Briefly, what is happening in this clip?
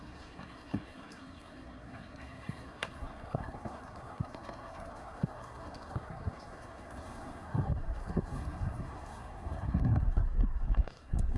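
Steady background hum with scattered light clicks.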